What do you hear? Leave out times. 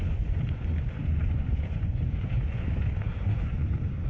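Wind rushing and buffeting on the microphone of a camera riding on a moving bicycle, with the tyres rolling over loose gravel.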